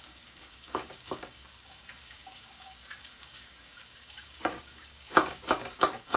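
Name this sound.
frying pan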